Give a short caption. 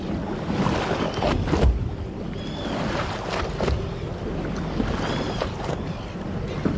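Seawater sloshing and slapping against the side of a boat, with wind buffeting the microphone and a few sharper splashes.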